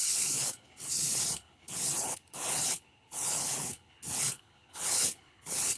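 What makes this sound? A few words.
airbrush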